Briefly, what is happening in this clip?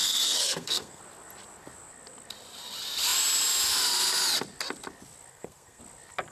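Cordless drill driving screws through a wooden 2x4 purlin into the roof trusses.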